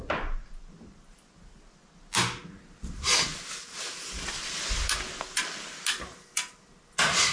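Sharp clicks and knocks at an open gas furnace, four of them about half a second apart. A steady mechanical whir then starts near the end.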